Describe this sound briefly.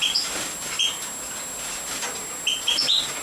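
Major goldfinches (Carduelis carduelis major) calling.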